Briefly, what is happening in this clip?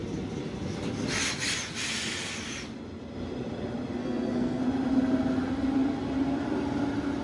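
A four-car JR West 105 series electric train pulling away from a standstill.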